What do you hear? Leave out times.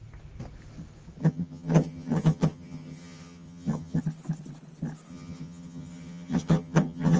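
Hard plastic parts of a Thetford toilet cassette being handled and turned: a run of irregular clicks and knocks over a steady low hum.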